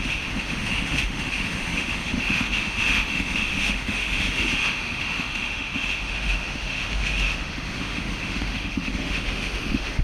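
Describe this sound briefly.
Enduro motorcycle engine running steadily while riding on a gravel track, with wind buffeting a helmet-mounted camera microphone.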